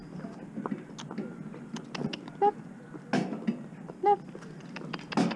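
Pony's hooves clip-clopping at a walk on a paved lane, with knocks and rattles from the cart and harness.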